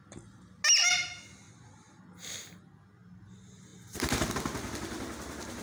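An Alexandrine parakeet gives one short, loud call about a second in. From about four seconds in comes the rapid flutter of wingbeats as a parakeet takes off and flies.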